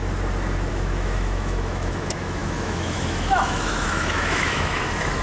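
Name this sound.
car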